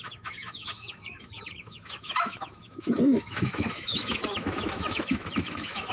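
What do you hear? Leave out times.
Hens clucking and flapping their wings, with scattered knocks and scrapes of bricks and wood being handled as the hens are shut into a brick hutch.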